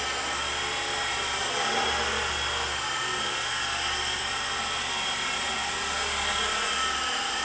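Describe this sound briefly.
E-flite SR120 micro RC helicopter in a scale Bell 412 fuselage in hovering flight: a steady whine from its electric motors and spinning rotors, the pitch wavering slightly up and down as throttle and tail rotor are worked.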